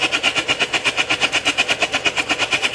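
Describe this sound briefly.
Handheld white strobe flare burning.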